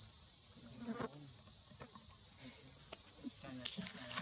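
Steady, high-pitched drone of insects in the trees, unbroken throughout, with a few faint clicks over it.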